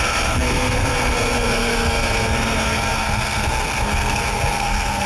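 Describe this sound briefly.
Suzuki GSX-R sportbike's inline-four engine running at road speed. Its note dips sharply a few times and climbs back, over a steady rush of wind noise.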